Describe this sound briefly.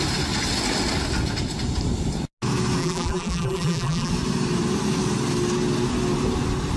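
Diesel engines of a tracked excavator and a dump truck running steadily.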